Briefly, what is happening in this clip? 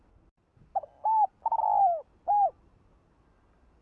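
Spotted dove cooing.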